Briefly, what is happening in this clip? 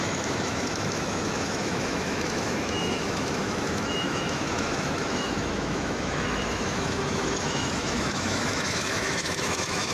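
Automatic longitudinal seam welding machine running a weld.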